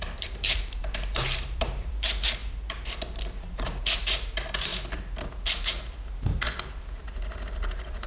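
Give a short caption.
Metal hand tools clicking and clinking as a bit socket works the screws of a motorcycle's handlebar clamp.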